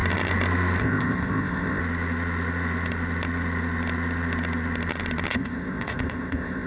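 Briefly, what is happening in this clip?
Honda Rebel 250's parallel-twin engine running steadily while the motorcycle is ridden, its hum holding an even pitch.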